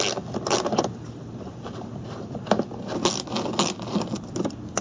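Irregular metallic clicks and rattles of a small socket wrench working a 10 mm bolt out from under a car's front bumper.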